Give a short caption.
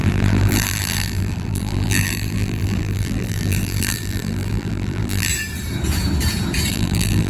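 Norfolk Southern freight cars, mostly covered hoppers, rolling slowly past with a steady low rumble of wheels on rail.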